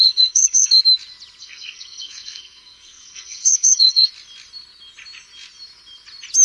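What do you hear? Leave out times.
Eurasian blue tit singing.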